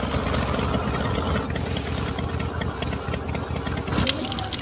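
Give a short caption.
Small motor of a miniature tractor-driven grape-juicer model running with a fast, even rattle.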